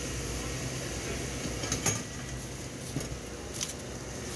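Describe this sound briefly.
A steady low mechanical hum.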